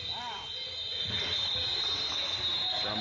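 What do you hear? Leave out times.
Basketball bouncing on a hardwood gym court amid players' and spectators' voices, echoing in a large hall.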